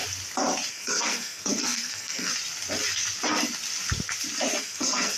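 Metal spoon scraping and stirring fried potatoes with spices around an aluminium kadhai, in repeated strokes about two a second, over a light sizzle of the little oil left in the pan.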